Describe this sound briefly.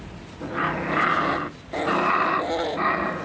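Bull Terrier x Boxer puppies vocalising while play-fighting, in short bursts.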